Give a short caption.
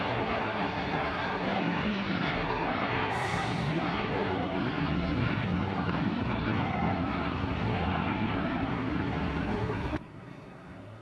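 Jet airliner's engines spooling up to high power.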